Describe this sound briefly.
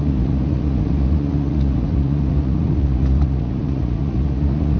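Steady drone of a car in motion heard from inside the cabin: engine and tyre-on-asphalt noise with a constant low hum.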